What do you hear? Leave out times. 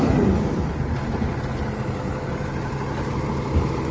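Lodal side-loader garbage truck's diesel engine running.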